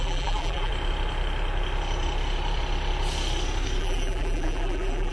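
Camper truck's diesel engine idling steadily, heard from inside the cab, with a brief hiss a little over three seconds in.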